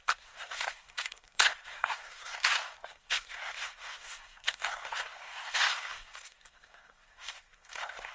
Keeler, CA, USA - Shoveling in Owens Lake bacterial pond
Metabolic Studio Sonic Division Archives:
Shoveling in bacterial pond on Owens Lake. Recorded with Zoom H4N recorder